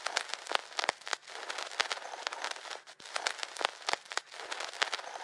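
Irregular crackling and clicking over a faint hiss, with a steady low hum underneath. It all drops out briefly near the end.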